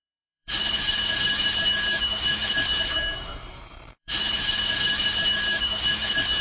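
A bell ringing fast and continuously, like an alarm clock, with several steady high tones. It plays for about three seconds and fades out, then the same ring plays again.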